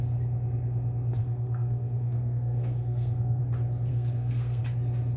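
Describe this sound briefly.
A steady low hum throughout, with a few faint light clicks and taps as fruit is picked from plastic tubs and pushed onto a skewer.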